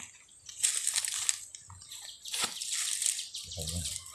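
Dry leaves and a woven plastic sack rustling and crinkling as hands handle a snake trap in leaf litter, in two main bursts about one and three seconds in.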